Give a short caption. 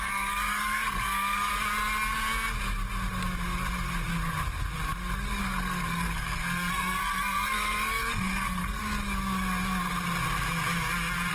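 KZ2 shifter kart's 125cc two-stroke engine at racing pace, heard from a camera on the kart: the revs climb and fall again and again as the driver accelerates out of corners and lifts into them.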